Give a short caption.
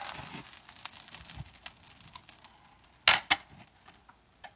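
Oil sizzling in a nonstick frying pan as egg-dredged chicken cutlets are lifted out with tongs.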